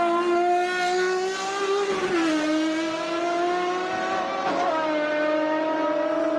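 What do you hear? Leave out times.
Ferrari XX-programme track cars (FXX, 599XX, FXX K) with V12 engines running hard at racing speed. The engine note climbs through each gear and drops sharply at every upshift, about a dozen times.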